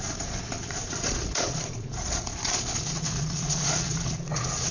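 Thin plastic packaging bag crinkling as it is handled and pulled off a blender's motor base, with one louder crackle about one and a half seconds in.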